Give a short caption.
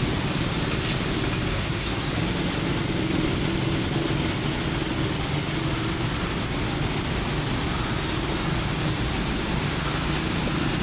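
Steady high-pitched drone of insects in the forest canopy.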